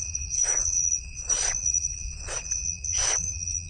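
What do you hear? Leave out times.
Crickets trilling steadily in two high tones.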